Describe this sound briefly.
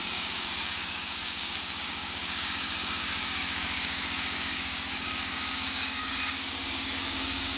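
Large sawmill band saw running steadily while a gnarled piece of teak is pushed through the blade.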